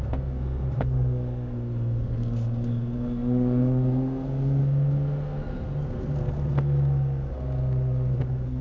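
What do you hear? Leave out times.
BMW E36 328i straight-six with a loud exhaust, heard from the cabin on the move. The engine note rises and falls with the throttle.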